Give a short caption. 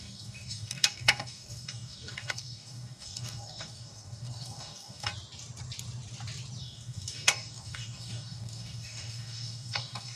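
A few sharp metal clicks and clinks of bolts and a hand tool as the intercooler is fitted on top of the engine.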